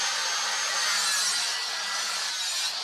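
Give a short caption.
Angle grinder running with its wheel pressed on a steel machete blade: a steady grinding rasp with a high, slightly wavering whine from the wheel.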